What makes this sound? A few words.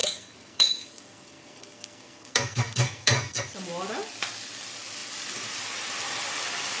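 frying pan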